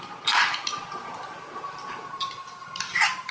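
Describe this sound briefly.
Nina Ottosson Dog Casino wooden puzzle being worked by a dog's nose and paws: scattered light clicks and knocks of its drawers and plastic pegs against the board.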